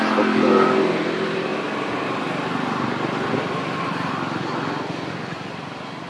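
A motor engine running, loudest about a second in and then slowly fading away.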